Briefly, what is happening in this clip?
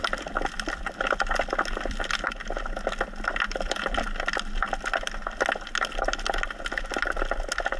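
Dense, irregular crackling of countless sharp clicks, heard underwater over a rocky reef: the typical chorus of snapping shrimp.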